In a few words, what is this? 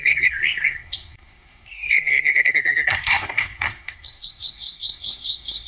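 white-rumped shama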